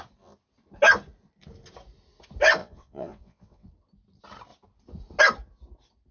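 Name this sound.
dog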